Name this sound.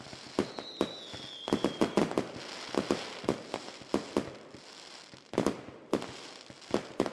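fireworks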